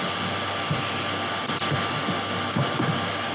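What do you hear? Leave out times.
Computer mouse buttons clicking: scattered sharp clicks, several in quick pairs.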